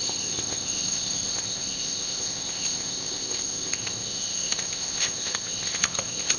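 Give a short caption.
Steady, high-pitched insect chorus that does not let up, with scattered light clicks of chopsticks against a bowl.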